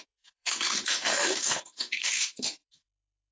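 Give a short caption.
Foil wrapper of a Pokémon Fusion Strike booster pack being torn open and crinkled in the hands.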